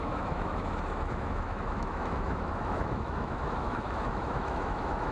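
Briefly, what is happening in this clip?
Steady wind rumble on the microphone of a handlebar camera on a moving bicycle, over the hiss of tyres on a wet road and the running of nearby traffic.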